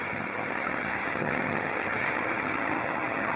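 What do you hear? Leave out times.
Steady rain and the hiss of car tyres through water on a wet street.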